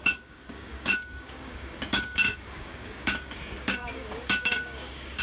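Hand hammer striking a steel cleaver blade, cut from a tractor's disc plough, on an anvil while forging it. There are about ten blows at an uneven pace, each with a metallic ring.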